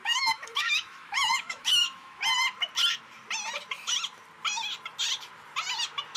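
Two girls letting out high-pitched, wavering whoops and yelps in a mock war cry, in short loud bursts about twice a second.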